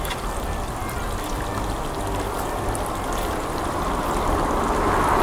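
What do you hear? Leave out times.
Wind blowing across the microphone: a low rumble throughout.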